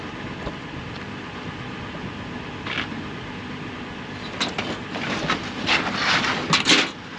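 Gear being handled and loaded at the back of a pickup truck, heard as a run of short rustling and clattering noises, mostly in the second half. Under them is a steady rush of background noise.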